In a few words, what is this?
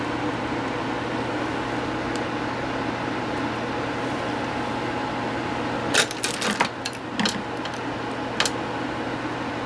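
hum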